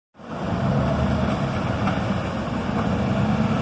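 Steady low rumble of idling vehicle engines.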